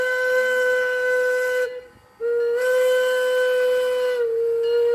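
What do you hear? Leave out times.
Steam locomotive whistle blowing two long blasts, a short one and a final long blast, one steady tone with overtones. After it stops, the train is heard rolling past with the steady noise of its wheels on the rails.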